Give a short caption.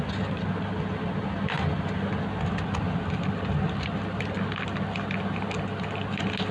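Foil sachet crinkling and crackling as it is handled, torn open and emptied over a plastic bowl.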